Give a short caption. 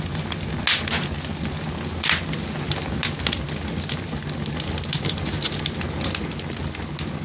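Burning wood embers crackling.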